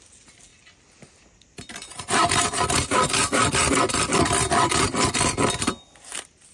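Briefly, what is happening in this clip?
Hand saw cutting through wood in three bouts of quick, even strokes, with a series of sharp wooden knocks between and after the bouts.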